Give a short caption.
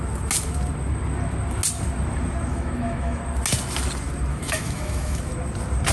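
Wood being chopped with a blade.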